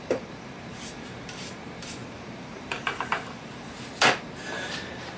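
Sandpaper rubbing steadily over the wooden case of a Gilbert clock by hand, taking off excess dried glue. A few knocks and clacks of the work come through, the loudest a little past four seconds in.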